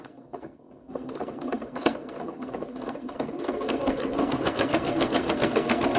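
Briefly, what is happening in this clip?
Electric sewing machine stitching a seam through thick quilted fabric layers.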